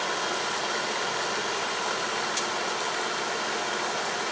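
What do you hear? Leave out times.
Farm tractor engine running steadily under load while it drives a Kobashi 3 m drive harrow puddling a flooded rice paddy. It makes an even drone with a few steady whining tones in it.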